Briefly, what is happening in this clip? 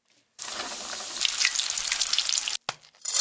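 A run of separate close-up food-handling sounds: raw pork belly slices being slapped, peeled and laid on a wooden cutting board.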